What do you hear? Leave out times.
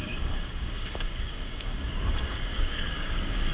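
Ocean surf washing up the beach with wind buffeting the microphone: a steady rushing noise with a strong low rumble. Three sharp clicks stand out along the way.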